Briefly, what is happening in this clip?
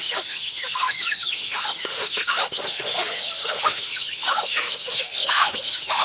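A flock of chickens, hens and young birds, clucking and calling continuously, many short high calls overlapping.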